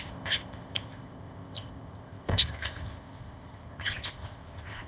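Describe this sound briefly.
Pet budgerigars chirping and chattering in short, high calls.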